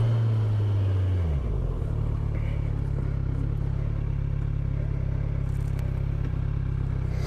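Kawasaki Z1000SX (Ninja 1000) inline-four engine running under way. Its note drops about a second in and then holds steady. A brief rush of noise comes near the end.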